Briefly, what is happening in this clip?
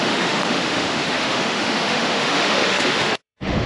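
Ocean surf washing over a rocky shore, a steady rushing noise that swells and eases, mixed with wind buffeting the microphone.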